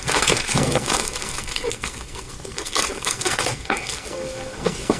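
Plastic shrink-wrap being torn and crumpled off a cardboard trading-card box: an irregular run of crinkles and crackles.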